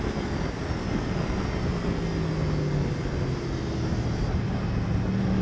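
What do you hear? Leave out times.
2014 Yamaha YZF-R1's crossplane inline-four engine heard onboard at track speed.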